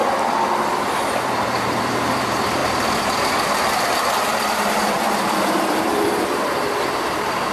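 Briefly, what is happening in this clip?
Chiltern Railways diesel multiple unit running past close by, its engines and wheels loud.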